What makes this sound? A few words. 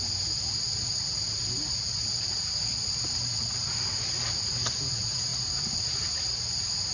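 insects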